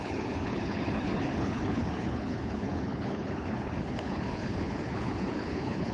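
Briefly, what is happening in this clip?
Double-stack container well cars of a freight train rolling past: a steady rumble of steel wheels on rail.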